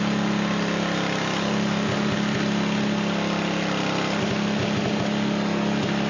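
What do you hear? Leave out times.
A large engine running steadily and loudly.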